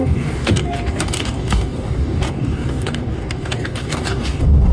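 Low rumble of a car heard from inside the cabin, with scattered light clicks over it. About four and a half seconds in, the rumble grows sharply louder.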